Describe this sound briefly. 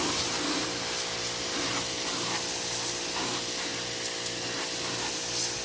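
Pressure washer running steadily: its motor hums under the hiss of the high-pressure water jet striking a boat's swim platform.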